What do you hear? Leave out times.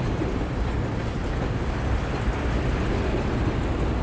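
Freight train of refrigerated boxcars and covered hoppers rolling steadily across a railroad bridge: a continuous rumble of wheels on rail, with occasional sharp clacks of wheels over rail joints.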